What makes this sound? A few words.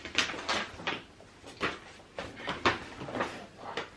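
pushchair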